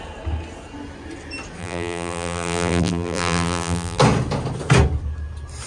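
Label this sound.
knock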